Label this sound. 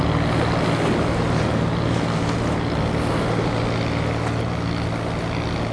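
boat engine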